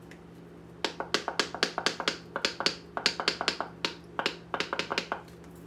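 A spice container of smoked paprika shaken over a bowl of chicken: a quick, irregular run of sharp taps, about five a second, starting about a second in and lasting around four seconds.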